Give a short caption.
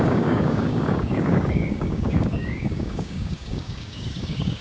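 Birds chirping and singing.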